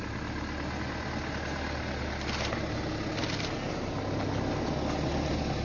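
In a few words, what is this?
vehicle engine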